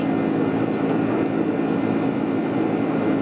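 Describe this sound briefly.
Steady engine and airflow noise inside a Boeing 747's cabin while climbing after takeoff, with a constant low hum under it.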